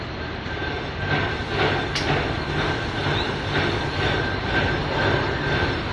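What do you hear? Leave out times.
Automatic riveting machine running with a steady hum and a thin whine, with light ticks.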